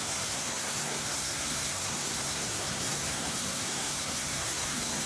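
Steady rushing of water spilling over the rim of a circular ornamental pool.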